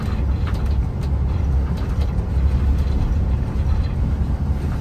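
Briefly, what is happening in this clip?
Shuttle bus ride heard from inside the cabin: a steady low engine and road rumble.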